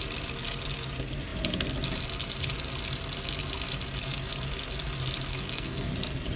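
Kitchen tap running in a steady stream into a stainless steel sink. Near the end the stream splashes across a piece of veg-tan leather held under it to wet it.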